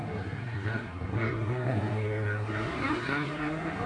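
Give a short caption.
Several dirt-track race cars running at full throttle, their engines rising and falling in pitch, with more than one engine heard at once.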